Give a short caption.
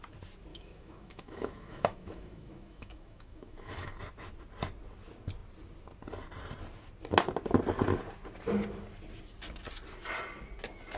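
Sheets of paper and card rustling and sliding against each other as they are sorted and stacked on a wooden board, with scattered light taps.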